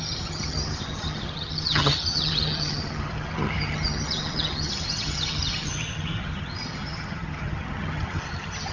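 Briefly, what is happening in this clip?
Birds chirping and singing in a quiet outdoor background, over a faint steady low hum.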